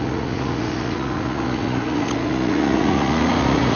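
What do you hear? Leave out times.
Honda VFR800 V4 motorcycle engine pulling away and accelerating through the gears.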